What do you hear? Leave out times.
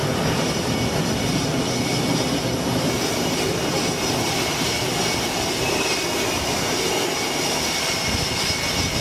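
F/A-18 fighter jet engines running at high power on a carrier flight deck.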